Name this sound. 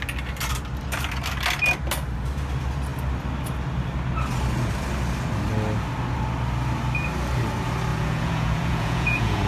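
vending machine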